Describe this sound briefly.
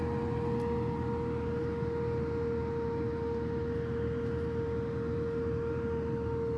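Tractor engine running.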